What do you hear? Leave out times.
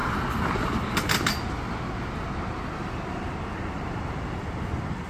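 Trackmobile railcar mover's diesel engine running with a steady low rumble as it pushes covered hopper cars.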